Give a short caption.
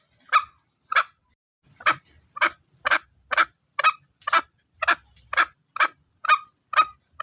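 Green junglefowl calling.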